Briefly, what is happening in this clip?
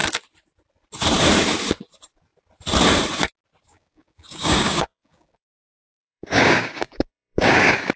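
Kinetic sand being sliced.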